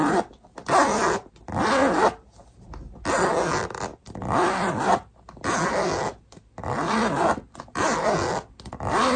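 A handbag's top zipper being run back and forth over and over, about one stroke a second, each a short rasping zip.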